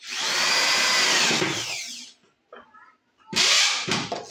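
Corded electric drill driving screws down into a melamine particleboard panel: a motor whine of about two seconds that drops in pitch as it ends, then a second, shorter run.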